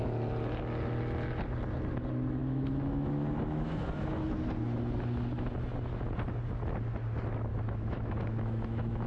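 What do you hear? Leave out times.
Turbocharged 1.8-litre four-cylinder of a 1999 Mazda Miata pulling hard through the gears.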